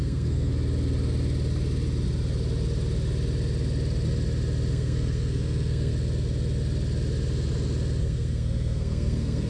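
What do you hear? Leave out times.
Volkswagen Fusca's air-cooled flat-four engine on twin carburetors, running on alcohol, idling steadily.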